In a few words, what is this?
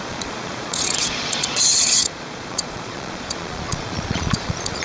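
fishing reel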